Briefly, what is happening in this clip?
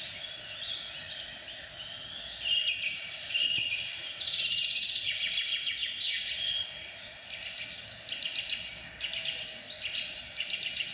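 Many birds chirping at once, a dense, unbroken chorus of quick high chirps and trills.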